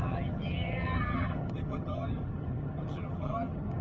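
Steady low engine and road drone inside a small car's cabin while it is driven, with a man's drawn-out, wordless vocal calls rising and falling in pitch, near the start, about a second in and again near the end.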